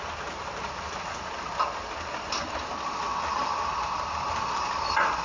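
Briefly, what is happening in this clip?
Model train running past on the layout track, a steady hum that grows louder.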